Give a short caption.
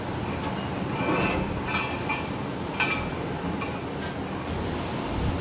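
Steady roar of storm wind and heavy sea heard aboard a ship at sea.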